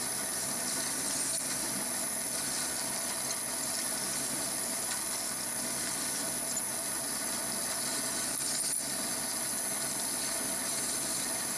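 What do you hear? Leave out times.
Chinese mini lathe running under load while a large Drillpro HSS twist drill cuts into a spinning workpiece: a steady motor hum with a constant high whine.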